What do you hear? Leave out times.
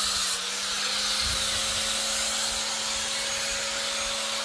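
Electric grinder running continuously with its abrasive grinding against the work, a loud hiss over the motor's hum. The motor's pitch sags and recovers several times as pressure on the work changes.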